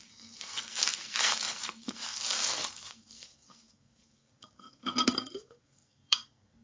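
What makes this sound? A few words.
bubble wrap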